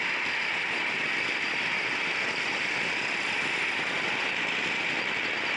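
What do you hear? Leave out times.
Gas-powered racing go-kart running flat out, its engine heard from the onboard camera together with steady rushing wind and road noise.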